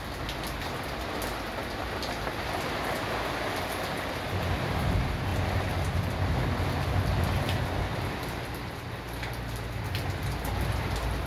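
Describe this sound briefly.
Heavy rain falling steadily on a tiled terrace floor and potted plants, with water dripping and streaming off overhead shade netting, and many sharp individual drips heard through the hiss.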